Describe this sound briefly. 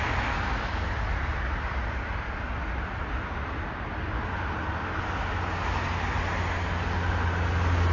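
Jet airliner engines at takeoff power.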